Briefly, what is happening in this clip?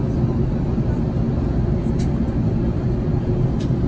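Airbus A380 cabin noise in cruise: a steady low drone of airflow and engines, with a faint hum and an occasional light tick.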